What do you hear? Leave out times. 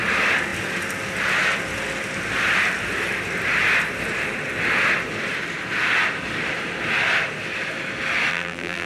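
Corn puff extrusion line running.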